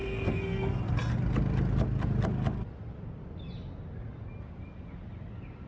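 A fork beating eggs in a steel bowl, rapid metallic clinks about five a second, over a low traffic rumble. About two and a half seconds in this cuts to a quieter steady sizzle of butter and egg mix on a hot flat griddle.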